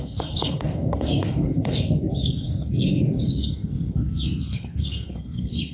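Small birds chirping in short repeated calls, about two a second, over a steady low rumbling background, with a few sharp clicks in the first two seconds.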